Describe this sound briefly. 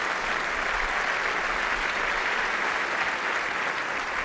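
A large seated audience applauding in a concert hall.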